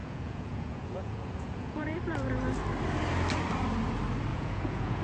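Steady low rumble of road traffic that swells a little in the middle, as if a vehicle is passing, with faint voices briefly in the background.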